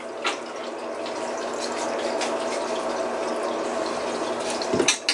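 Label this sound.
liquid pouring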